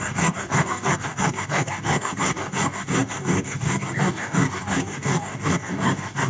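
Carrot being grated on a stainless-steel box grater: quick, even rasping strokes, about five a second.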